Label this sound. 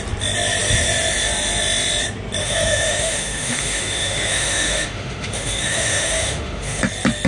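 fan bearing cover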